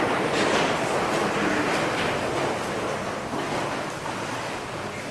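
A congregation sitting down in the pews: a broad wash of rustling and shuffling that starts at once and slowly dies away.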